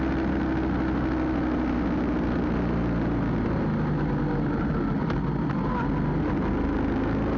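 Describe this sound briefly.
Yamaha Tracer 700's 689 cc parallel-twin engine running under way, its pitch rising and falling several times as the bike accelerates, shifts and eases off.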